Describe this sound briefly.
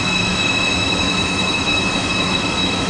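Two ICE 4 high-speed trains at the platform, one arriving and one pulling out, with a steady low hum and high-pitched wheel squeal.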